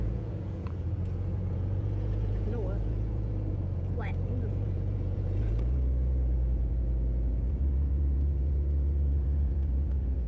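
Vehicle engine running steadily as it drives slowly along a dirt trail, a low drone that gets louder and steps up in pitch about six seconds in. A few short squeaky glides come about three to four and a half seconds in.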